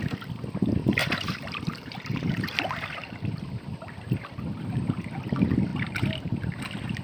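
Water sloshing and splashing around a person wading chest-deep, with scattered small splashes, over a steady low rumble of wind on the microphone.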